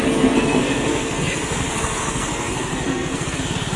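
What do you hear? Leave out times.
Electric local train (EMU) running past at a level crossing, its coaches rolling by steadily with a humming tone.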